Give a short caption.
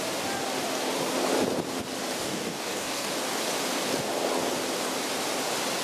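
Strong hurricane wind rushing through coconut palm fronds.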